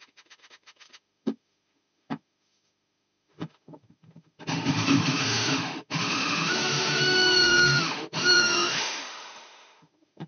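Black+Decker corded electric drill boring into the end of a small cylindrical workpiece: it starts about halfway in, runs at speed with two brief trigger releases, then winds down near the end. Light handling clicks and taps come before it.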